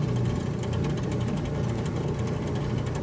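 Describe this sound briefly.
Antique-style ride car's motor running steadily with a low chugging rumble as the car travels along its guide-rail track.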